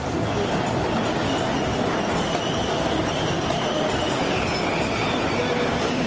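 Mechanical horse-racing arcade game running: the model horses rattle steadily along their tracks as the race runs.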